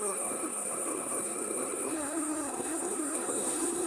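Small motorcycle engine running steadily while riding along at an even pace, with a constant hiss of road and wind noise.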